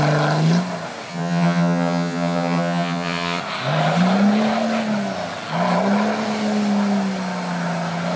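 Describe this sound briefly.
Nissan Patrol 4x4's engine revving hard in a deep mud pit: a few quick rises and falls in revs.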